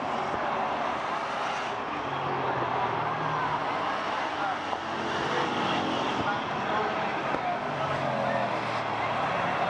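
Bomber-class stock car engines running around the oval, their drone swelling and fading every few seconds as cars pass, under a steady murmur of crowd voices.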